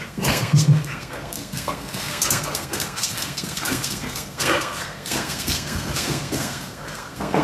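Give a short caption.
Huskies playing with a cat, one dog whimpering softly.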